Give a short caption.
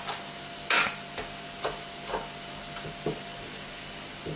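Clinks, knocks and brief rattling of a spoon and pieces of white chocolate against a metal mixing bowl set over a saucepan as a double boiler, with chocolate being added bit by bit and stirred.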